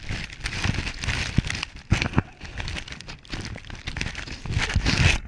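Dry twigs and dead leaves crackling and scraping against a harness-mounted GoPro as a beagle pushes through brush, loudest near the end.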